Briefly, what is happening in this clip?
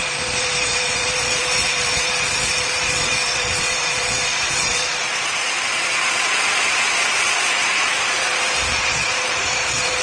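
Electric angle grinder running with a steady high whine, its abrasive disc grinding down the sharp, irregular edges of a steel mason's trowel blade. The grinding noise swells and eases as the disc is pressed on and lifted off the metal.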